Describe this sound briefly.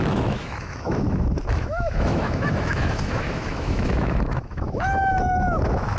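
Heavy wind buffeting a handheld camera's microphone during a tandem skydive.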